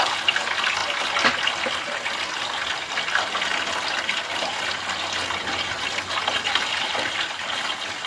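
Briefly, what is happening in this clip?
Water from an outdoor tap running through a metal pipe into an aluminium basin of water, a steady splashing pour. The flow starts abruptly as the tap is opened.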